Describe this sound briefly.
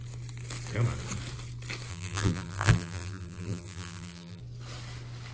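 Thin plastic shrink-wrap crinkling and tearing as it is peeled off a cardboard trading-card box, with scattered sharp snaps and crackles. A steady low hum runs underneath.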